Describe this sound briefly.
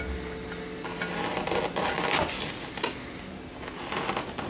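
Knife cutting a whole sardine crosswise into cutlets on a plastic cutting board.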